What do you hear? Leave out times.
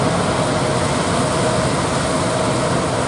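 Steady rush of breaking surf, with the faint wavering drone of an outrigger fishing boat's engine running through it.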